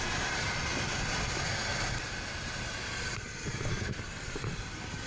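Steady, loud rushing engine noise of aircraft on the apron. About two seconds in it cuts to a quieter background with four sharp knocks in a walking rhythm: footsteps on the plane's boarding steps.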